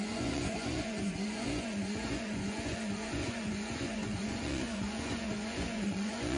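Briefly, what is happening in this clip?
Chevrolet Chevette doing a burnout: the engine is held at high revs, its note dipping and rising over and over, while the spinning rear tyre makes a continuous screeching hiss.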